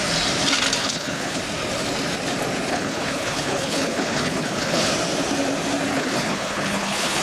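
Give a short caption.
A V3A-93 articulated tram approaching along the track, its running noise growing steadily louder as it nears, with road traffic passing alongside.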